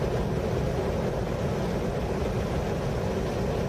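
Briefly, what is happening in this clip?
Audi A5's engine heard from inside the cabin, running at high revs under hard acceleration, with steady road and wind noise.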